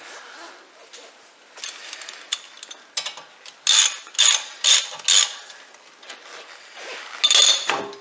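Metal clicks and clanks of a new drilled and grooved brake disc being lined up and seated on the wheel hub. Midway comes a run of four sharp clicks about two a second. Near the end comes a louder clank that leaves a short ringing note.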